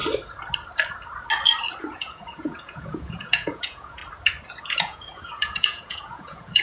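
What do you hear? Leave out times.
Metal spoon and chopsticks clinking and scraping against a ceramic bowl of noodle soup during eating, a run of light, irregular clinks.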